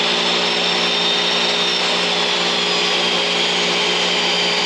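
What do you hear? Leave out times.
Jobsite table saw running and ripping 2x4s lengthwise in half. The motor's high whine wavers slightly in pitch as the wood is fed through, over a steady low hum.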